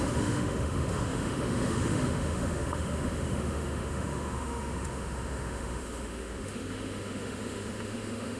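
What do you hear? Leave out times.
Adventure motorcycle engine running at low speed on a gravel track, with tyre and wind noise on a helmet camera.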